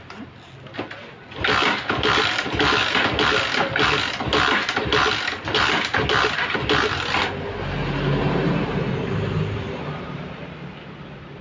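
Honda motorcycle engine cranked over by its starter with a compression gauge fitted in the spark-plug hole. It gives regular pulses, about two a second, for some six seconds, one on each compression stroke, as a compression test is taken. When the cranking stops, a softer low rumble fades away.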